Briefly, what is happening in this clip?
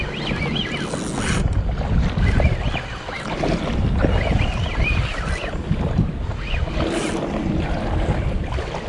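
Gusty wind buffeting the microphone over choppy bay water, with a Shimano Spheros spinning reel cranked in short spurts as a hooked bluefish is fought on the line.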